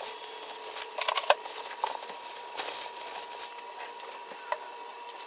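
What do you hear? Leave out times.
Groceries being unpacked by hand: plastic bags rustling in short bursts and cartons and a plate clicking and knocking against each other and the fridge shelves, irregularly, over a faint steady hum.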